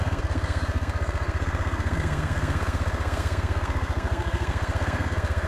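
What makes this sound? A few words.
motorcycle engine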